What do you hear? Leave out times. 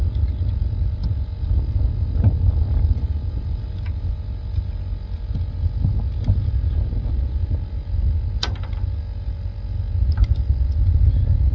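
Wind buffeting the microphone as a steady low rumble, with a few sharp clicks and taps from tools and gear being handled.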